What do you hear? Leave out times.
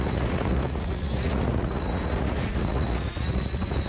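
3DR Solo quadcopter's electric motors and Master Airscrew propellers whining steadily, heard up close from the drone's own airframe, over a rush of prop wash.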